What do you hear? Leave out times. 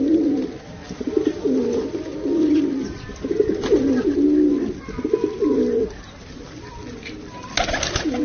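A flock of domestic pigeons cooing: low, throaty calls repeating and overlapping one another.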